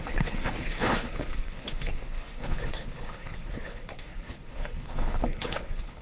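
Nukeproof Mega full-suspension mountain bike riding fast down a wet dirt trail: tyres rolling over soil and roots, with many irregular rattles and knocks from the bike's chain and suspension. A steady low rumble runs underneath.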